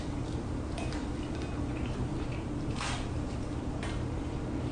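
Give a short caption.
Fork scraping and clinking against a plate while eating.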